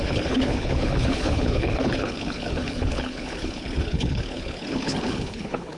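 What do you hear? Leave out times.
Mountain bike descending a rough trail.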